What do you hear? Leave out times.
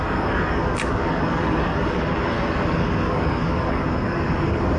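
Creekside outdoor background with a low steady rumble, a steady high insect drone and short repeated bird chirps.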